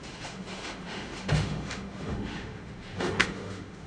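Two knocks over a steady low room hum: a dull thump about one and a half seconds in, then a sharper, louder click near the end.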